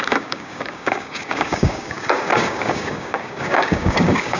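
Footsteps on a hard floor, with scattered small knocks and clicks.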